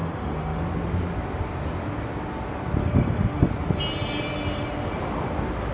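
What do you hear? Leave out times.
Steady low mechanical rumble of a running motor.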